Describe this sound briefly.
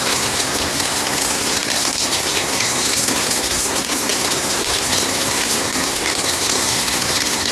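Steady rain shower falling, with close drops ticking throughout.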